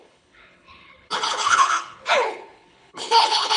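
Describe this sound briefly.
A toddler laughing in hearty belly laughs, in several bursts of high, falling giggles with short pauses between them.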